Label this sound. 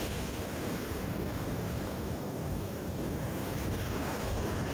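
ocean waves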